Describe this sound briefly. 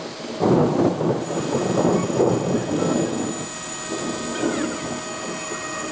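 Steady rain, with the high whine of a small electric engraving pen as its tip grinds into a glass bottle. Louder spells of noise come and go several times.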